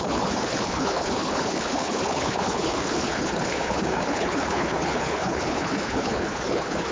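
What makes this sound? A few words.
stream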